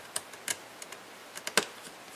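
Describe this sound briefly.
Scattered small clicks and taps of a small screwdriver and hands working on the plastic and metal parts of a Lenovo IdeaPad Flex 14IWL laptop being taken apart.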